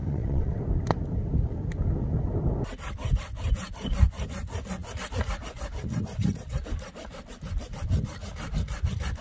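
A campfire crackling over a low rumble, with a couple of sharp pops. Then, about three seconds in, a knife scraping and shaving a wooden stick in quick, even strokes, about five or six a second, stopping just before the end.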